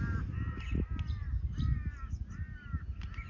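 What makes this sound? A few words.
bird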